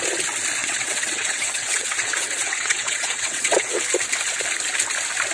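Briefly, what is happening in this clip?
Stream water trickling and running steadily.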